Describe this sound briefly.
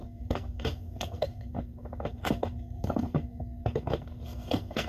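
Cardboard toy box being handled and turned: irregular knocks, taps and scrapes of the cardboard, over a faint steady hum.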